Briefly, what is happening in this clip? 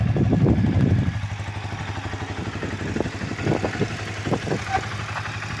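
Kawasaki KL250 Stockman's single-cylinder four-stroke engine idling steadily, with a few short louder swells over it.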